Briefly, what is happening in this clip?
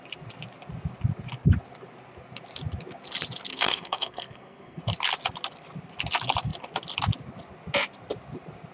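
Hands opening a sealed cardboard box of baseball card packs and handling the wrapped packs inside: irregular crinkling, scraping and tearing with sharp cracks.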